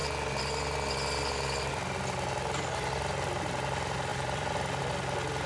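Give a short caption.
Diesel Dodge Ram pulling truck at full throttle dragging a weight sled: the engine holds a high steady note.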